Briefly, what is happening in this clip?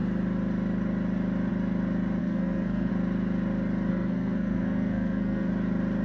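Yamaha EF1000 portable generator's small petrol engine running steadily at constant speed.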